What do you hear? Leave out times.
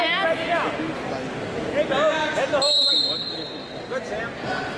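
Voices calling out in a large gymnasium hall during a wrestling bout, coaches and spectators shouting over one another.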